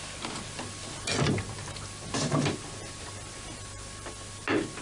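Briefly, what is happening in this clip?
Spoons clinking and scraping on plates now and then during a quiet meal.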